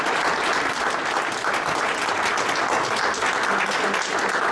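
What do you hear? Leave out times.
Audience applauding steadily.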